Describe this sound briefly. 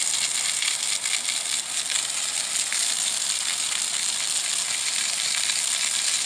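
Garden hose spray nozzle shooting a jet of water onto a clay-caked quartz crystal cluster and the concrete around it: a steady hiss and spatter that comes on suddenly and rises and falls a little as the jet moves over the rock.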